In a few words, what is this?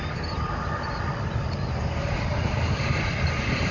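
traffic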